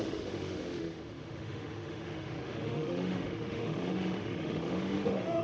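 Honda NSR250R's two-stroke 250 cc V-twin running just after starting and being blipped on the throttle, its pitch rising and falling. This is a long-stored, oil-flooded engine firing after years of standing and spitting out the old oil it was soaked in.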